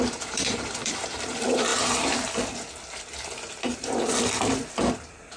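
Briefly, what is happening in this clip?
Wooden spoon stirring a thick, simmering sauce in a saucepan as chopped capsicum is tipped in, with the wet churn of the sauce and several sharp knocks of the spoon against the pan.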